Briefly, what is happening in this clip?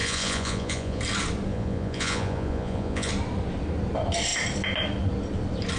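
Plastic wrapping and paper souvenir items being handled: a series of short, soft crinkles and rustles at irregular intervals.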